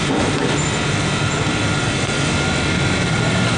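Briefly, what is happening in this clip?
Steady background of indistinct voices over a low rumble of traffic.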